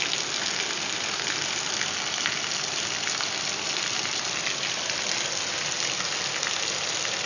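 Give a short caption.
Heavy rain falling steadily: a dense, even hiss of drops striking the ground, walls and roofs, with fine pattering ticks through it.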